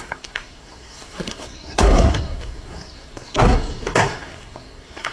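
Two heavy thuds about a second and a half apart, the second followed by a smaller knock, with light scuffs between: an SUV's door being shut.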